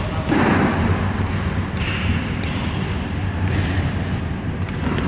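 Sports hall background between badminton rallies: a steady low hum with a short, louder noisy burst about half a second in and a few brief scuffs after it.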